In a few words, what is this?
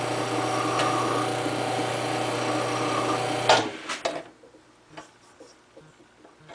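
lathe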